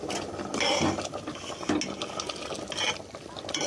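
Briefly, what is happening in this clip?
Steel ladle stirring and scooping boiling spinach dal in an aluminium handi, with a handful of sharp metal clinks and scrapes against the pot.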